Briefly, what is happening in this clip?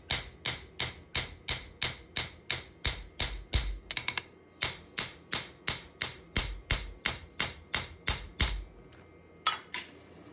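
Hammer blows on hot steel in a knife forge.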